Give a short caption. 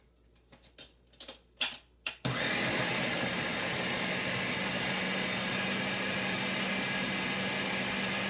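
A few clicks.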